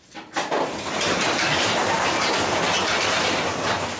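Sectional garage door being raised: a couple of clicks, then a steady rattling rumble of its rollers running up the metal tracks for about three seconds, easing off near the end.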